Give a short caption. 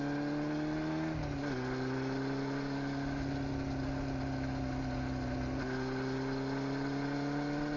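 Yamaha YZF600R inline-four running through a Two Brothers C2 exhaust, heard right beside the muffler while riding.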